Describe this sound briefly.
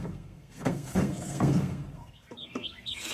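Plywood sheet being shifted and pushed against the coop's wooden framing, a run of irregular knocks and scrapes.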